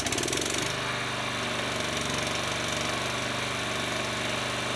Sound effects > Other mechanisms, engines, machines
166cc gas-powered pushmower, sitting nine months, "cold" start
The same red 166cc pushmower finally gets to run, nine months later. This audio is after a slight governor adjustment and oilchange (probably unnecessary as it had only done about 10-15hrs on new SAE 30 oil nine months before). Oil had no bits or glitter, piston and sparkulator look clean. Sound is split into two parts, same takes: the first take is processed, the second is unprocessed. The LQ take is at #0:10 (technically 0:9.7).
engine, lawnmower, motor, mower, run, shutoff, start